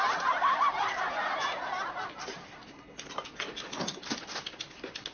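Noodles being slurped up with chopsticks, a loud hissing suck that fades out over the first two seconds or so, followed by quieter chewing with scattered soft smacks and clicks of eating.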